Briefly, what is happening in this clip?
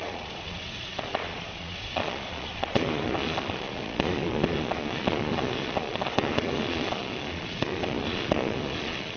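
Fireworks going off in rapid succession.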